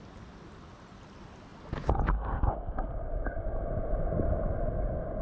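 Stream water, then a splash about two seconds in as a brown trout is released by hand into the shallow water. After the splash the sound turns muffled and rumbling, with the microphone at or under the water surface.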